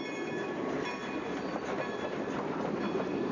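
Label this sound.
steam train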